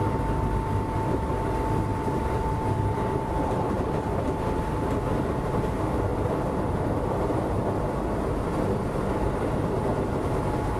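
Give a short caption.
Keisei 3400 series electric train running along the line: steady rumble of wheels on track, with a steady whine whose pitch sinks slowly.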